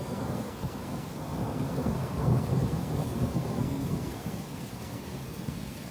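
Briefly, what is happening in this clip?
Rolling thunder rumbling over steady rain.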